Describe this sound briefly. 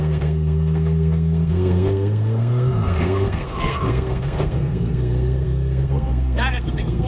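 Chevrolet Chevette drift car's turbocharged VW AP four-cylinder engine heard from inside the cabin, running steadily under way. The revs rise and fall a few times.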